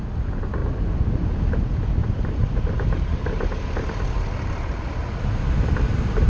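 Ford shuttle bus on the move: steady engine and road rumble with scattered small rattles and clicks.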